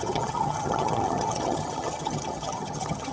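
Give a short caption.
Underwater ambience picked up by a camera in a waterproof dive housing: a steady rushing of water with a few scattered sharp clicks.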